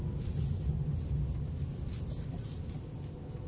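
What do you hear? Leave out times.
Low, steady rumble of a Jeep's engine and tyres heard from inside the cabin as it rolls slowly, easing off a little as it slows.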